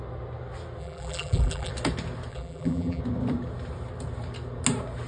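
Adjustable wrench being fitted onto a bathtub faucet's valve stem nut: a dull thump about one and a half seconds in, then sharp metal clicks, one near two seconds and another near five seconds.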